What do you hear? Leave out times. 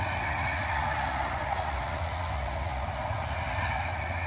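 CrossCountry HST with Class 43 power cars and MTU diesel engines passing at speed.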